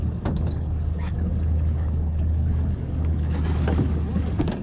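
Boat engine running with a steady low hum, under a rushing haze of wind and water noise, with a few sharp knocks.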